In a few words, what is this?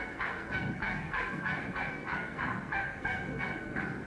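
turkey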